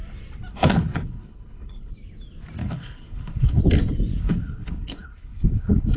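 Steel framing hammer striking 2x6 lumber: a few sharp knocks, a loud one about half a second in, another about three and a half seconds in, and a quick run of blows near the end.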